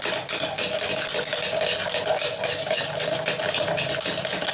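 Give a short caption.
A metal spoon beating fast inside a steel tumbler, a quick, even run of clinks and scrapes against the sides. The spoon is hand-whipping instant coffee, sugar and warm water into dalgona foam.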